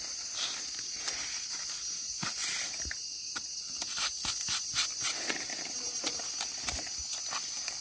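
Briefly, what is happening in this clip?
A steady high-pitched insect chorus, with faint scrapes and ticks of a knife trimming soil from the stem of a freshly picked wild mushroom.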